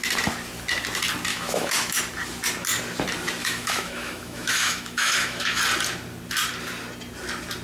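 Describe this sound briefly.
Irregular clicking and clattering of small plastic HO slot cars and track as they are handled and nudged along the track, over a faint steady low hum.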